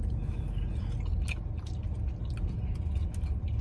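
A person biting into and chewing a slice of pizza, with small scattered mouth clicks and crunches, over a steady low rumble in the car's cabin.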